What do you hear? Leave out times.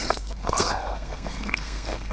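Close-miked eating of raw marinated tiger prawns: wet biting, chewing, sucking and pulling at the prawn flesh and shell, a steady stream of sharp wet clicks and smacks.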